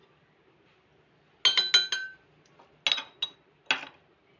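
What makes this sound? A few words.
spoon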